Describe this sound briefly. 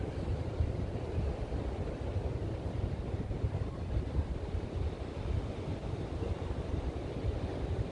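Steady outdoor noise of ocean surf washing, with wind rumbling and buffeting on the microphone.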